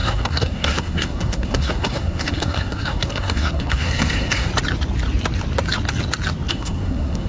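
Golden snub-nosed monkey eating and picking at fruit close to the microphone: irregular small clicks and crackles from chewing and handling the fruit, over a steady low rumble.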